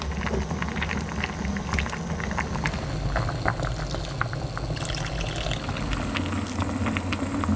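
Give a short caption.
Water bubbling at a boil in a stainless steel pot with a whole octopus in it, full of small crackles and pops.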